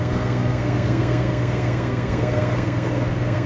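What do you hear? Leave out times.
Hot-air balloon inflator fan's small engine running steadily at a constant pitch.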